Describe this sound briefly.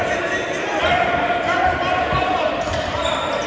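Basketball game sounds in a gym: a ball dribbling on the hardwood floor in repeated thumps, occasional short high sneaker squeaks, and players and spectators talking and shouting.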